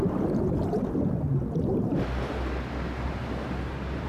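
A soft, low ambience, then about halfway through a steady hiss of wind and open sea with a constant low rumble underneath.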